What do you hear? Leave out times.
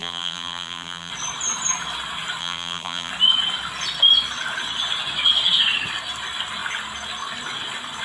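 Small birds chirping intermittently.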